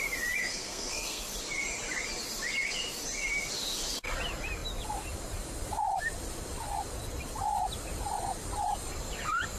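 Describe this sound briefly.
Wild nature ambience in cut-together beds: a rustling noise with a few chirps.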